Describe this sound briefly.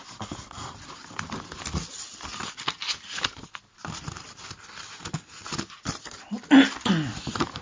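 A5 copy paper being folded and creased by hand on a tabletop: crinkling and rustling with many short crackles and taps.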